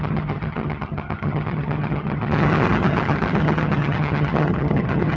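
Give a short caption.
Battle gunfire: dense, rapid machine-gun fire with many shots overlapping.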